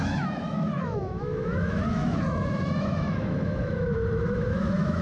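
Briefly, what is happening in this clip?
FPV racing drone's motors and propellers whining.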